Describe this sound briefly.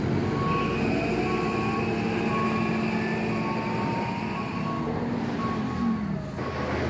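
Tata Hitachi Shinrai Prime backhoe loader's diesel engine running and revving as it works the loader bucket, its pitch dropping and climbing with each change of direction.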